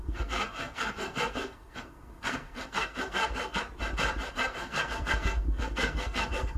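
Small gentleman's backsaw cutting wood by hand in quick, even strokes, each a short rasp. The strokes ease briefly about two seconds in, then carry on. The saw is cutting the angled part of a mitred dovetail joint.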